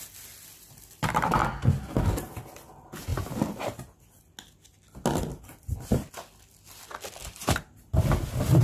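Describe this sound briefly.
Plastic wrapping crinkling and rustling in irregular bursts, with scrapes and a few sharp knocks from a cardboard box and fan parts, as a boxed pedestal fan is unpacked.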